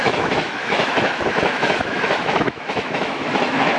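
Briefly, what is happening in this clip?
Dibrugarh Rajdhani Express coaches rushing past at full speed, close by, their wheels clattering over the rail joints in a fast, continuous run of clicks over a loud rushing noise.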